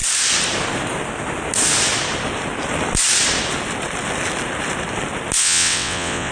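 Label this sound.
finger snap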